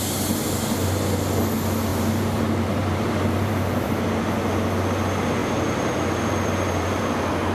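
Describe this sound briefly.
First Great Western High Speed Train's Mark 3 coaches rolling slowly past along the platform.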